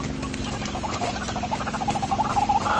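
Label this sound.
pheasant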